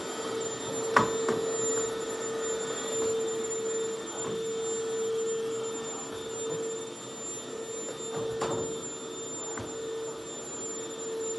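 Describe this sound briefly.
Backpack vacuum cleaner running steadily with a constant hum, with occasional short knocks.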